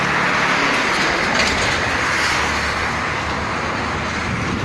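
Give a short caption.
Highway traffic going past: continuous tyre and engine noise.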